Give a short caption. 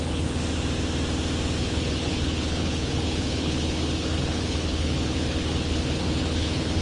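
Compressed-air paint spray gun hissing as it sprays paint, over a steady machine hum with several fixed low tones.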